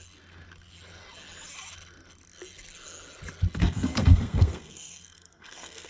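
Spinning reel being cranked to bring in a hooked trout, its gears giving a ratchet-like whir, over a faint steady low hum. About three seconds in comes a burst of louder low thumps and rumble lasting about a second.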